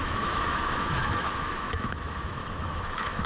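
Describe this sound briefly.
Whitewater of a standing river wave churning and rushing around the hull of a kayak surfing on it, a steady close-up noise with a few brief low thumps.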